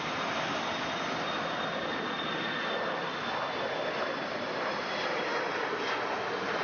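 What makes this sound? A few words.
jet airliner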